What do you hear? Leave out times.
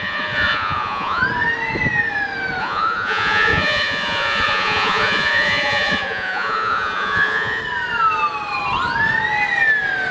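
Wailing sirens of a fire engine and a rescue van responding together.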